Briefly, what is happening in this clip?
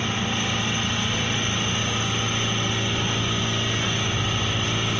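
Light truck's engine held at steady high revs under load while the truck is bogged in deep mud; the pitch stays level throughout.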